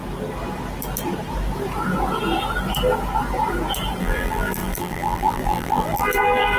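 Several faint computer mouse clicks, some in quick pairs, as the cursor works the screen. Near the end a faint sustained sound with several steady pitches comes in.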